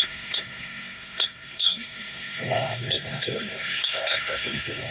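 Food frying in hot oil in a pan over a wood fire: a steady sizzle, with sharp clicks of a cooking utensil striking the pan about seven times as it is stirred. A faint voice murmurs in the background.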